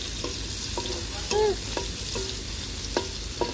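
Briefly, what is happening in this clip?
Chopped vegetables sizzling in hot oil in an iron wok, with a metal spatula clicking and scraping against the wok as they are stirred.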